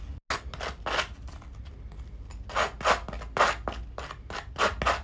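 Table knife scraping across a slice of crisp toast in a series of short, irregular spreading strokes.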